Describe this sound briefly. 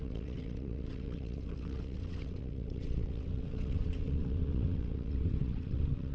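Wind buffeting the microphone and dry reed stems rustling and crackling, over a steady low engine drone.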